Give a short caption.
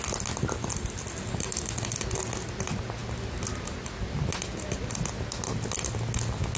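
Wood fire crackling in a small steel fire box: faint, irregular snaps and pops.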